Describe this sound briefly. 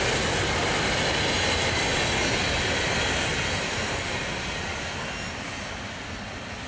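Freight train cars rolling past close by: steel wheels rumbling and clacking on the rails, loud and steady.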